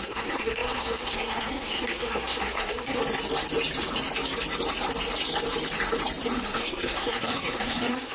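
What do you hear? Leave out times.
Water running from a tap and splashing over hands being washed with soap.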